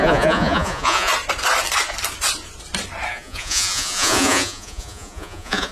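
Eating sounds at a table: chopsticks and spoons clicking against bowls, then a noisy slurp of noodles about three and a half seconds in.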